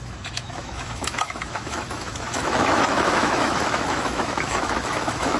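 Hands rummaging a bundle of e-bike wires and connectors, with scattered clicks, then a louder, rough rustling and scraping about two and a half seconds in as the aluminium motor controller and its wiring are pulled out of the frame's compartment.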